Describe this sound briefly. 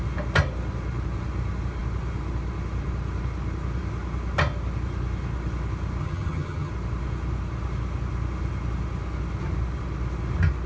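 Link-Belt 3400 excavator's diesel engine idling steadily.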